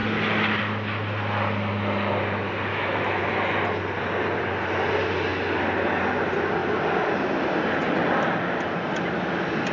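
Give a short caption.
Boeing 747-400's jet engines running at taxi power.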